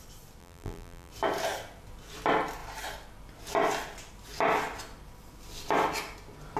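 Chef's knife slicing through a tomato and knocking on a wooden cutting board: about six cuts, roughly one a second.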